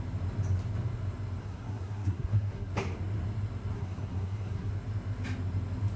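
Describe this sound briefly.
Passenger railway car running along the track, heard from the vestibule of the last car: a steady low rumble with occasional sharp knocks.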